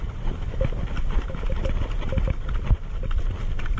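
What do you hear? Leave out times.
Mountain bike ridden fast over a dirt trail: heavy wind buffeting on the microphone over tyre noise, with the bike rattling and clicking over bumps.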